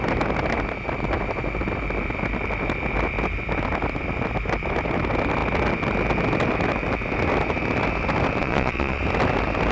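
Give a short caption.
Wind rushing over the camera microphone on a moving Derbi Terra Adventure motorcycle, with its engine running steadily beneath.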